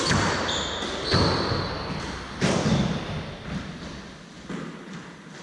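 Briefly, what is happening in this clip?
Squash rally: the rubber squash ball is struck by racquets and smacks off the court walls in a series of about eight sharp knocks, each ringing briefly in the enclosed court, with short high squeaks of sneakers on the wooden floor between shots.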